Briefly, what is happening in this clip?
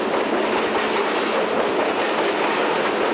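Freight cars of a long freight train, boxcars and tank cars, rolling past close by: steady noise of steel wheels on rail, with scattered clicks.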